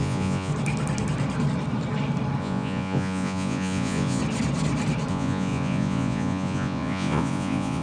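Wax crayon shading on paper: a faint, steady scratchy rubbing, with a small tick about three seconds in and another near the end.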